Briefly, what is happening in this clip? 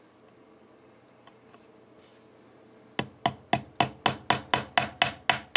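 Small mallet with a yellow plastic face tapping glued wooden plugs into holes in a solid guitar body.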